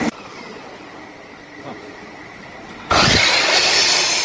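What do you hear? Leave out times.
Table saw running with a steady whine, its blade cutting a thick hardwood board in repeated passes, each pass a long loud spell of cutting.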